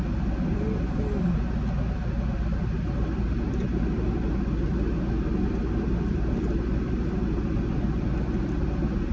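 Car air conditioning blowing on a high setting inside the cabin: a loud, steady rush of air over a low hum from the idling engine.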